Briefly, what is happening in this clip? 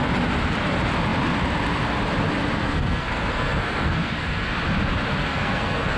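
Wind rushing over the microphone of a camera on a moving bicycle, with road traffic passing alongside.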